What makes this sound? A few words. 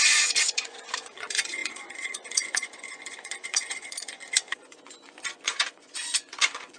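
power tool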